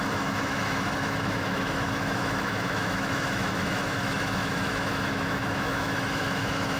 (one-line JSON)
{"title": "Saint-Martin-de-Nigelles, France - Combine harvester", "date": "2018-07-19 15:00:00", "description": "During a very hot summer, a combine harvester in the corn fields", "latitude": "48.61", "longitude": "1.60", "altitude": "128", "timezone": "Europe/Paris"}